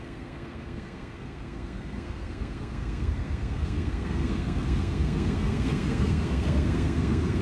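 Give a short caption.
New York City subway train running along elevated track.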